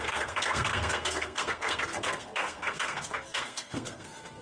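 Scattered audience clapping tapering off, the claps thinning out and stopping about three and a half seconds in, leaving a faint steady tone.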